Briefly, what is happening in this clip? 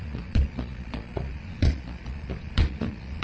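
Soccer ball being juggled on the knees.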